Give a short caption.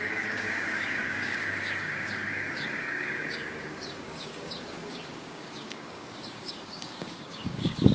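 Footsteps and handling knocks on a flat concrete roof.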